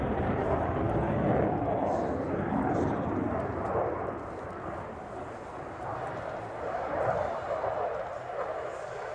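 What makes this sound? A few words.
jet aircraft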